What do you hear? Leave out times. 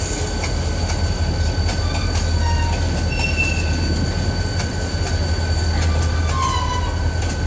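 Freight train of steel hopper cars and boxcars rolling past, wheels clicking and clanking over the track over a steady low rumble. A thin, steady high-pitched wheel squeal runs throughout, with short squeaks here and there.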